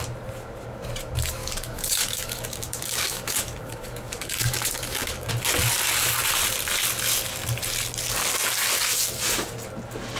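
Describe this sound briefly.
Foil trading-card pack wrappers crinkling and tearing open, and a stack of hockey cards being handled and flipped through with many sharp clicks of card on card. The crinkling comes in a few longer stretches between the clicks.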